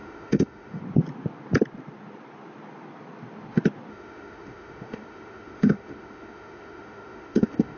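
Keys on a computer keyboard being pressed one at a time, slowly and irregularly, as a file name is typed, with a few quick presses close together near the end.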